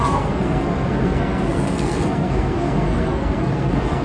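Steady low background noise of the room with no distinct events: room tone.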